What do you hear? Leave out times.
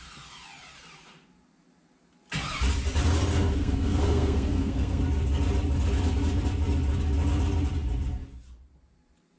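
A swapped-in 6.0-litre V8 in a CUCV truck, heard from the cab, repeatedly starting and stalling.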